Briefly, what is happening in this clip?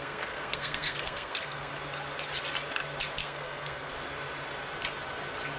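Steady hum of crayon-moulding factory machinery.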